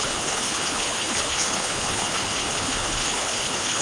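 Steady, even hiss of the recording's background noise, with no distinct sounds.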